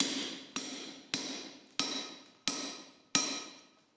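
Hand hammer striking a hot punch driving it through red-hot square steel bar over a bolster plate on the anvil: about six heavy, ringing blows roughly two-thirds of a second apart, each ringing away, then a pause and a lighter blow near the end. This is hot punching the hole through from the opposite side of the bar.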